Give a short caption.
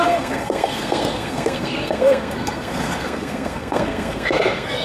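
Several voices calling out and shouting around a soft tennis court.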